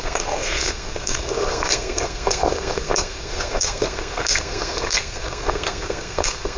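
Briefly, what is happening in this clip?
A person chewing and biting mouthfuls of curry and rice eaten by hand: a steady run of short, crisp mouth clicks and crunches.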